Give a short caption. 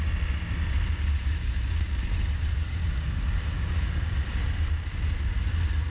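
A 2015 Ducati Multistrada's L-twin engine running steadily at road speed, with a heavy, constant rumble of wind on the microphone.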